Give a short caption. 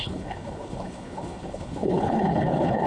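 Scuba diver breathing underwater through a regulator.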